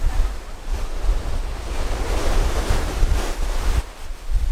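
Surf washing onto a sandy beach under heavy wind buffeting on the microphone, a deep gusty rumble. The wash of the surf swells up around the middle and dies back near the end.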